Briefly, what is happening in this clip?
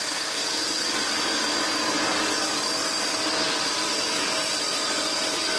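Band saw cutting a block of boxwood.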